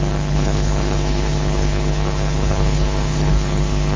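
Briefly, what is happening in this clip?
Steady electrical mains hum with a layer of hiss, a buzz in the recording's audio chain.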